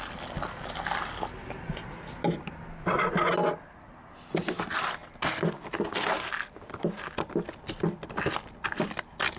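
Water poured into a foil freeze-dried meal pouch, then a metal spoon stirring and scraping inside it. The foil crinkles in quick, irregular rustles through the second half.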